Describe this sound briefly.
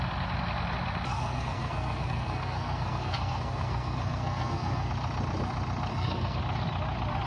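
Belarus tractor diesel engines running steadily under load while pulling a heavily loaded sugarcane trolley through soft ground.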